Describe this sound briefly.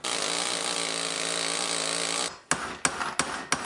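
Steel hammer blows on a punch driving a rust-seized pin out of a truck door hinge clamped in a vise.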